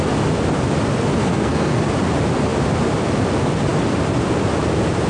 Willow River State Park - Top of Dam
Recorded from the top of the new dam at Willow River State Park